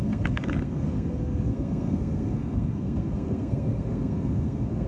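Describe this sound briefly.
Cabin noise of a JetBlue Airbus A321 climbing after takeoff: a steady low roar of engines and airflow heard from a window seat.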